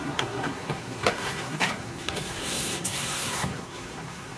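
Hands working on a speaker cabinet and its drivers: a few light clicks and taps in the first two seconds, then about a second of scraping hiss near the middle, over a low steady hum.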